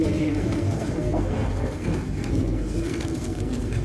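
A plastic 7x7 speed cube being turned quickly, a steady patter of light clicks, while a pigeon coos, loudest near the start.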